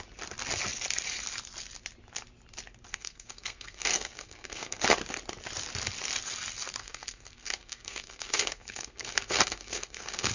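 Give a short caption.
Trading-card pack wrappers crinkling and tearing as packs of 2013 Panini Prizm Baseball are ripped open and the cards handled, in irregular crackling bursts.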